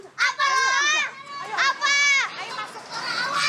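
Young girls shouting and squealing in high-pitched voices, several drawn-out calls one after another, in a taunting exchange.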